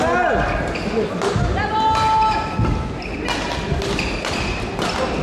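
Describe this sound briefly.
Badminton play echoing in a large sports hall with several courts in use: sharp racket hits on the shuttlecock and footfalls on the court, with shouts and voices of players.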